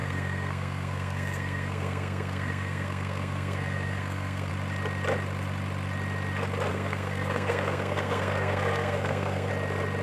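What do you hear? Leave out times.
Truck engine idling with a deep, steady rumble.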